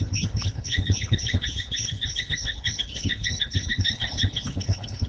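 Swiftlets chirping: a rapid, steady run of repeated high chirps, with a low irregular pulsing underneath.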